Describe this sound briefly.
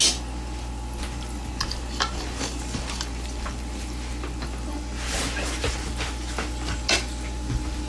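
Kitchen handling noises: scattered light clinks and taps of pots, utensils and glassware.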